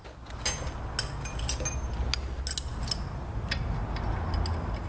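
Irregular light metallic clicks and clinks, about a dozen: a bolt and washer being handled and fitted through the holes of two steel harvester chain bars laid one on the other.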